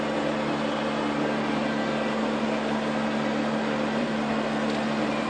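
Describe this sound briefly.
Steady machine hum over an even hiss, holding level without change.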